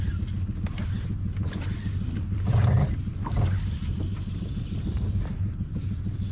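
Boat's outboard motor idling with a steady low hum, under a rushing hiss of wind, with one short louder sound about two and a half seconds in.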